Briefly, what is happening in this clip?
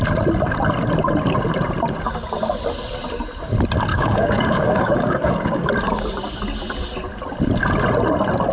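Scuba regulator breathing heard underwater.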